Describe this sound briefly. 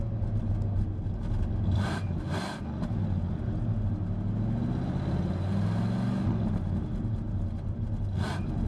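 1973 Cadillac Fleetwood Brougham's 472 cubic-inch V8 heard at the tailpipe, idling evenly with a quiet, controlled exhaust note.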